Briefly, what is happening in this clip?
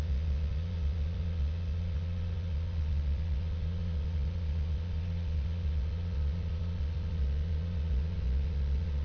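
The 2016 Subaru WRX's turbocharged flat-four idles steadily on a cold start through a Subaru STI/SPT cat-back exhaust and Cobb catted J-pipe. After a short break, the same engine, now breathing through a Cobb titanium cat-back, starts with a brief crank. It flares up, falls in pitch and settles into a steady cold-start high idle.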